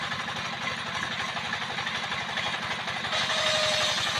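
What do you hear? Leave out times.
Engine-driven circular sawmill running steadily, its blade ripping a log lengthwise into planks, over the rapid, even pulsing of the engine.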